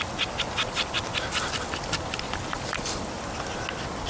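Knife blade scraping shavings off a stick of fatwood: a run of faint, short scratches, a few a second and unevenly spaced.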